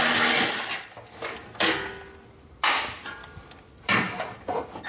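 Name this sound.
power tool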